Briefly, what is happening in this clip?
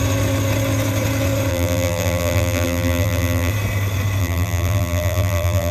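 Electric bandsaw running steadily with a strong motor hum, cutting a length off a steel bar.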